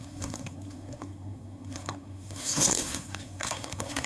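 Clear plastic blister packaging of diecast model cars crinkling as it is handled, with a loud crackle about three seconds in and a few sharp clicks after it.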